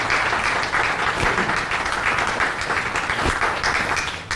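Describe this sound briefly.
Audience applauding.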